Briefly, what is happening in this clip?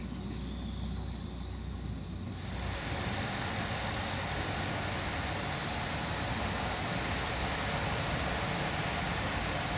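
Steady insect chorus, a continuous high trill, over a broad even hiss of outdoor background noise.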